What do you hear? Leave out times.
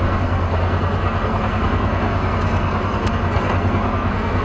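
Honda NT700's V-twin engine running steadily at low speed.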